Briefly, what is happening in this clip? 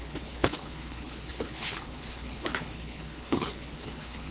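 Pen scratching on paper in short, irregularly spaced strokes as a manga drawing is inked by hand, over a steady low hum.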